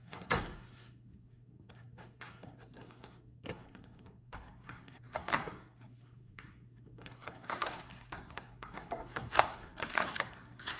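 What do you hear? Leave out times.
Hands unpacking a knife set from its cardboard-and-plastic blister card on a wooden table: irregular knocks, clicks and thunks of packaging and metal knives being handled and set down.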